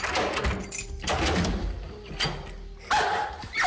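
Clicks and rattles of a door being unlocked and opened. About three seconds in comes a loud excited scream from a woman, falling in pitch near the end.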